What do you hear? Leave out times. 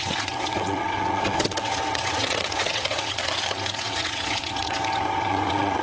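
Twin-shaft shredder running with a steady motor and gearbox whine and hum, its toothed cutters crunching and tearing through foam and plastic toys.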